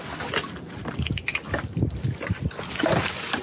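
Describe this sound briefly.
A knife cutting and scraping through a large fish's skin and along its bones on a wooden deck: irregular knocks, clicks and scrapes as the fillet is worked free.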